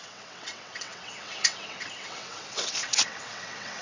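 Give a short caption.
Bicycle wheel spinning freely by hand, a faint steady whir with a few light ticks scattered through it.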